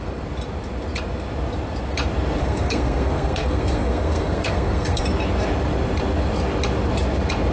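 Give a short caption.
Steady low drone of running engine-room machinery.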